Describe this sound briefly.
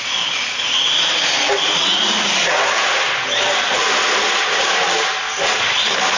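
Radio-controlled monster truck driving on a hard floor: a rushing noise of motor and tyres that surges and fades as it accelerates and turns, with a few sharp knocks, over background voices.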